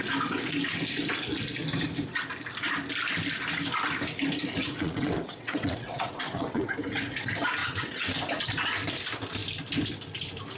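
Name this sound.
water tap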